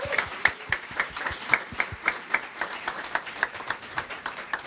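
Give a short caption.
Applause in a small hall.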